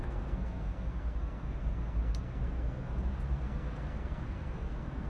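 Steady outdoor city traffic noise, a low rumble with a hiss above it.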